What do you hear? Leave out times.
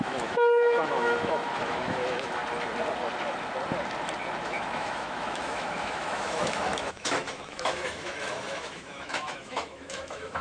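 VR Dm7 'Lättähattu' diesel railcars running past with a steady rumble.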